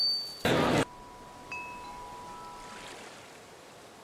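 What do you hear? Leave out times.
Chime-like ringing tones held at steady pitches.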